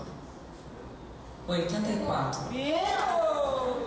Speech > Solo speech
Woman calling out numbers at a bingo game in portuguese.
woman-voice, bingo, numbers